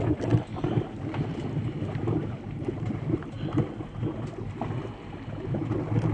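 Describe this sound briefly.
Soft, irregular handling rustles and small crackles as hands squeeze a plastic bottle of scented bait oil over a rigged herring.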